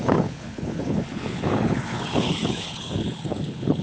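A car driving past close by, with an irregular low rumble.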